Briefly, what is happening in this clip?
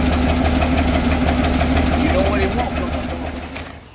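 A few knocks and clatters.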